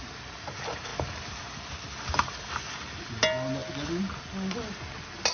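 Turkey neck pieces sizzling in a metal pot as they brown dry, stirred with a metal spoon, with three sharp clacks of the spoon against the pot.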